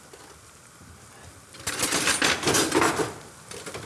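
Chopped onion, garlic and coriander frying in oil in a frying pan, stirred with a wooden spoon. A loud burst of sizzling and scraping comes about two seconds in, and a sharp knock of the spoon on the pan comes near the end.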